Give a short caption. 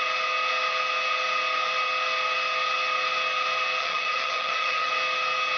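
Vertical milling machine running.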